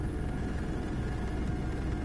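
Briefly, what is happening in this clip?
Helicopter in level flight heard from inside the cabin: a loud, steady rotor and engine noise with a constant high whine over it.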